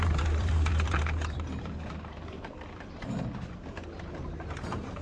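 Metal prayer wheels being spun by hand along a row, with scattered clicks and knocks. A low rumble is loudest in the first two seconds and fades after that.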